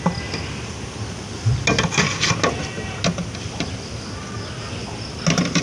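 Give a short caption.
Metal ladle clinking and scraping against a bakso vendor's metal pot and a glass serving bowl while meatballs are scooped out.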